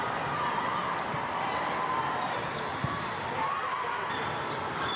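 Volleyball play in a large hall: balls being struck and bouncing, short squeaks from players' shoes on the court, and a steady crowd chatter, with one dull low thump about three seconds in.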